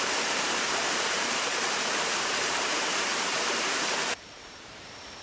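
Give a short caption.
Small waterfall spilling down a fern-covered rock face.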